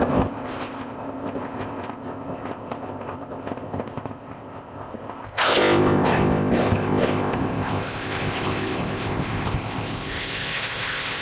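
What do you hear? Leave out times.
Explosive demolition of concrete buildings. Charges crack and the first tower comes down in a dense, loud rumble.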